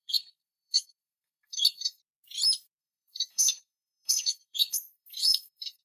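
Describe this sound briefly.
White-browed crake calling.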